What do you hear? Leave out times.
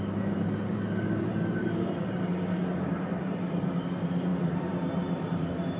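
Steady low rumble of long double-stack container freight trains rolling past at a distance, with faint, brief high-pitched tones over it.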